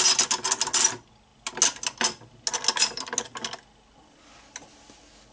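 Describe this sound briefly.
Small porcelain dishes and spoons clinking and rattling against each other as a stack is handled and set in place on a shelf, in three bursts of rapid clatter.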